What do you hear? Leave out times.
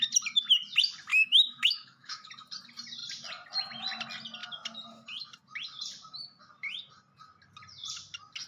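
Malaysian pied fantail singing.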